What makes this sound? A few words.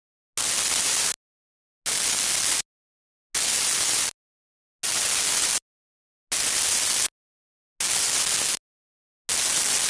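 static noise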